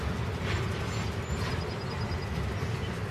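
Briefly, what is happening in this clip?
Intermodal freight train's cars rolling past: a steady rumble of steel wheels on rail, with a few faint clicks.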